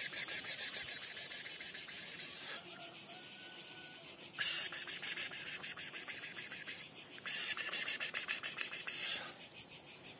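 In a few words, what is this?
insects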